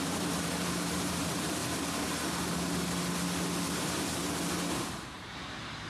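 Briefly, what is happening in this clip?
Ryko SoftGloss Maxx 3 touch-free car wash spraying high-pressure water over a car: a steady hiss of spray with a low pump hum underneath.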